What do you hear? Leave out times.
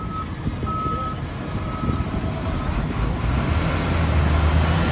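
Heavy diesel engines of a SHANTUI crawler bulldozer and dump trucks at work.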